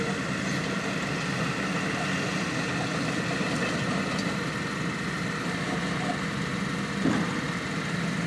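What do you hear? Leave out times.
Heavy diesel engines of a crawler excavator and dump trucks running steadily, with a few short knocks.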